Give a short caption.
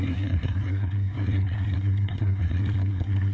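Steady, loud low rumble of wind and tyre vibration picked up by a bicycle-seat-mounted GoPro Hero 2 during a ride, unchanging throughout.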